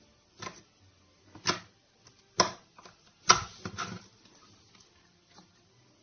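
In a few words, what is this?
slime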